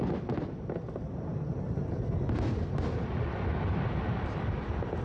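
Large fireworks display: a continuous stream of bursts and crackling reports over a low rumble, with two sharper, louder bangs about halfway through.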